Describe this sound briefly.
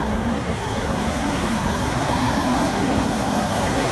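Semi truck's diesel engine idling.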